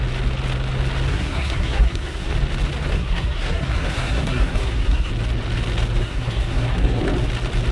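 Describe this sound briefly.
Heavy rain on a moving car's roof and windscreen and tyres on the flooded road, heard from inside the car over a steady low engine and road rumble.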